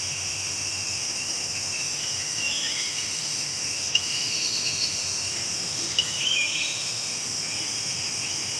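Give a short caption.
Insects trilling in a steady, high-pitched chorus.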